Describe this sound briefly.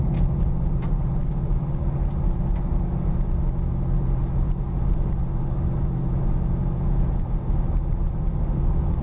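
1974 Oldsmobile Omega's engine running steadily under way on a time-trial run, heard from inside the cabin with road and wind noise and occasional sharp rattles of the interior.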